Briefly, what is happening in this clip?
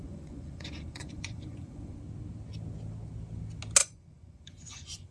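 Small clicks and scraping from the metal eject and head-lift mechanism of a disassembled Macintosh Plus 800K floppy drive being worked by hand.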